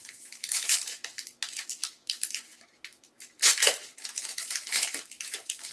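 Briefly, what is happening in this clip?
Trading-card packaging being torn open and crinkled.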